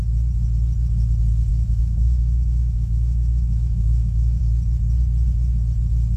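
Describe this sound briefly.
Ford V8 engine idling steadily, a low even rumble heard from inside the car's cabin.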